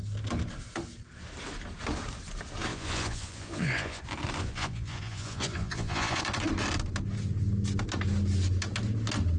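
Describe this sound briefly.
Irregular knocks, clicks and scraping of plastic drain-vent pipe pieces and elbow fittings being handled and pushed together in a dry fit.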